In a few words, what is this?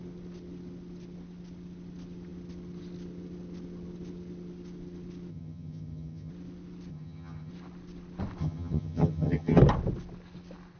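engine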